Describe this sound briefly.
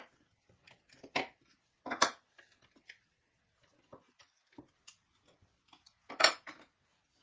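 Spring clamps being taken off a plywood corner jig and set down on a wooden workbench: irregular clacks and knocks of the clamps and plywood against wood, with quieter handling rustle between.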